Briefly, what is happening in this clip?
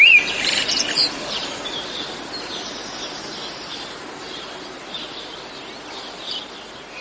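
Small birds chirping.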